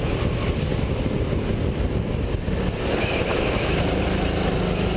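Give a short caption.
Go-kart engine running hard, heard close up from the kart itself, its note shifting up and down as the kart accelerates and slows through the corners.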